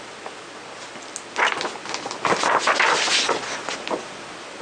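Paper booklet pages rustling as the booklet is opened and handled, in two short bursts, with a sharper paper snap about three seconds in.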